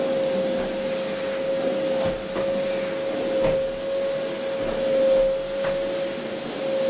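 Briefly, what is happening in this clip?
Canister vacuum cleaner running with a steady whine, the nozzle knocking lightly on the floor a few times.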